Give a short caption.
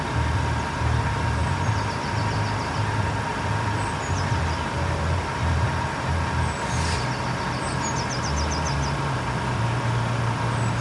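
Level crossing warning alarm sounding a steady tone at its reduced night-mode volume, with a low rumble underneath.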